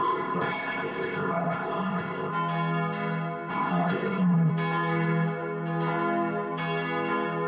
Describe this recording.
Sunday noon bells on the bell tower of the Kostel Narození Panny Marie, from above and under